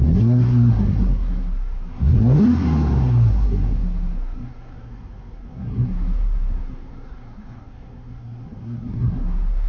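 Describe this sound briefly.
2020 Toyota 4Runner TRD Pro's 4.0-litre V6 through the TRD exhaust with its side-exit tip, revved in quick throttle blips while parked.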